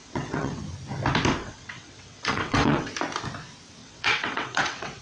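Plastic mains plug and cable being handled and pushed into the socket of a plug-in voltage protector: a rustle with a dull knock, then a few sharp plastic clicks and knocks.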